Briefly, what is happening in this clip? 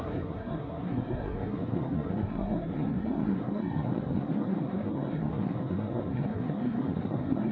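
Cockpit noise of an Eclipse 500 twin-turbofan light jet on its landing rollout.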